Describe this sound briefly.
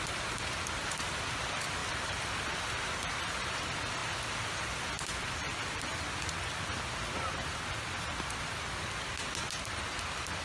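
Pig's head grilling over hot charcoal, basted with oil and chili sauce: a steady sizzle with scattered sharp pops and crackles.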